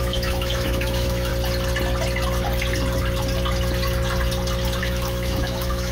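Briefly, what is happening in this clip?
Aquarium filter running: water trickling and splashing over a steady low motor hum.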